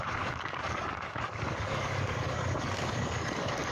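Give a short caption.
Motor scooter riding along a street: steady wind rush on the microphone over the scooter's engine and road noise.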